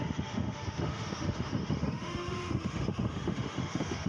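Motorcycle engine running as the bike rides along, mixed with rough, gusting wind noise on the microphone.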